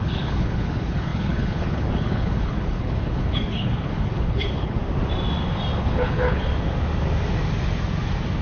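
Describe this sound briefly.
Busy city road traffic: engines and tyres running steadily, with vehicle horns tooting briefly now and then.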